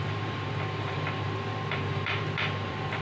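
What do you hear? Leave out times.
A butter brush dabbing on a sandwich maker's nonstick plates.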